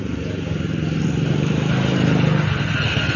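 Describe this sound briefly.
A motor vehicle engine running close by.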